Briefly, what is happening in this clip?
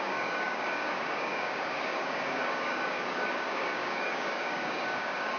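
Hitachi Class 800 bi-mode train's underfloor diesel generator units running steadily: an even drone with a few steady high-pitched whining tones.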